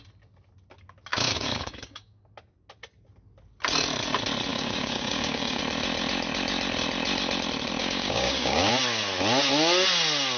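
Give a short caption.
Stihl MS290 two-stroke chainsaw (57 cc) pull-started: two short pulls on the starter cord.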